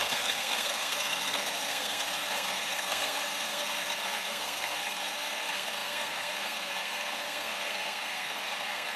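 Small electric food chopper running steadily and loudly, its blade grinding graham crackers into crumbs.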